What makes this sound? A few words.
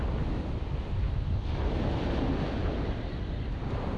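ocean waves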